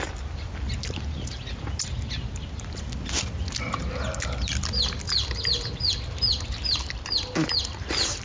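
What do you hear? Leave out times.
Chickens clucking.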